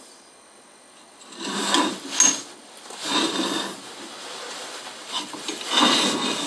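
Heavy steel machine vise being slid and repositioned on a drill press's metal table: three scraping rubs of metal on metal, with one sharp metallic knock a little over one and a half seconds in.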